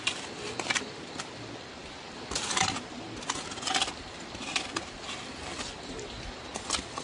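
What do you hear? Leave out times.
Hands picking over the ground while clearing out a pig pen: scattered light clicks, taps and rustles that come in small clusters with short pauses between.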